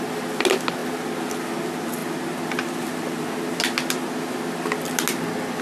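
A handful of short, sharp clicks and taps in small clusters, over a steady low hum.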